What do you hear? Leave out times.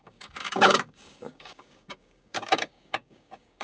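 Small metal hardware clicking and rattling while bolts are fastened by hand with lock washers and nuts.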